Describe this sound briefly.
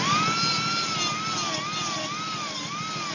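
Angle grinder with a wood-carving disc grinding into wood.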